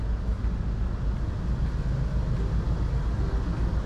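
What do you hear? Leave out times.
Steady low rumble with a hiss inside a ferry's tiled public bath, with the jetted bath's water churning and the ship's machinery humming; it grows slowly louder.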